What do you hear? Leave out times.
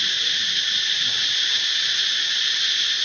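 Insects droning steadily, a high, even buzz without breaks.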